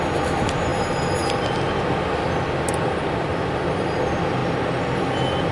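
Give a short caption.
Steady road traffic noise: heavy vehicles, a lorry among them, running their engines and moving slowly along a waterlogged road.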